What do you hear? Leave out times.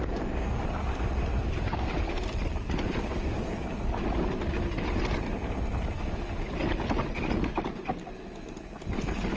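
Electric mountain bike riding down a dirt forest trail: knobbly tyres rumbling over dirt and leaves, with the bike knocking and rattling over bumps, and wind rumbling on the microphone.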